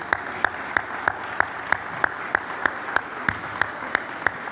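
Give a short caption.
A congregation applauding, with one person's hand claps close to the microphone standing out.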